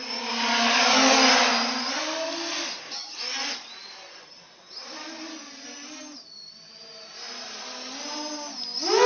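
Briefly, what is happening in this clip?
A 450-size quadcopter's electric motors and propellers whining in flight.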